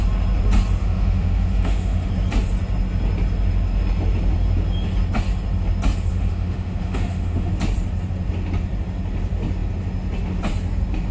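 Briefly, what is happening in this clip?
Indian Railways passenger coaches rolling past on the track: a steady low rumble with irregular clicks and clacks of the wheels over the rail joints.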